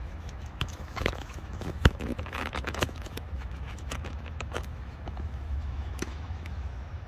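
Tennis balls being struck and bouncing: a series of sharp knocks at uneven intervals, the loudest about two seconds in, over a low steady rumble.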